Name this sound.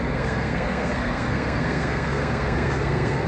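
truck engine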